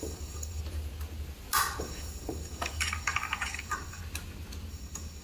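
Scattered light clicks and clinks of small parts and hand tools being handled while the engine's intake and fuel rail are put back together, with one sharp click about one and a half seconds in and a quick run of clicks around three seconds, over a faint low hum.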